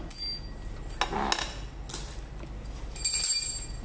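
Parts of a trimmer being handled: light knocks, then about three seconds in a bright metallic clink that rings briefly, like a steel cutting blade or tool touching another part.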